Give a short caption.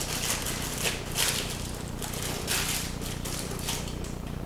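Aluminium foil crinkling in soft, scattered rustles as a sheet is pressed and wrapped around a sculpture armature, over a steady low background hum.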